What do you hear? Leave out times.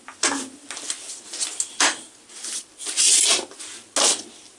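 Plastic panels and corner connectors of a DIY cube-storage wardrobe being handled and fitted together: irregular rustles, scrapes and sharp clicks.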